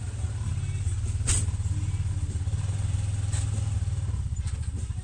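Small engine running steadily at low speed, a fast low pulsing hum, with a sharp knock about a second in and a lighter clank a couple of seconds later.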